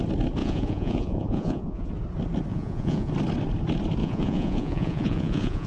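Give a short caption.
Wind buffeting the camera microphone of a mountain bike riding fast downhill.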